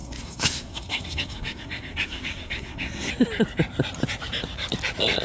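Small dogs panting and moving about in dry dirt and pine needles while playing for a stick, with a sharp click under half a second in and a few short, falling vocal sounds from a dog about three seconds in.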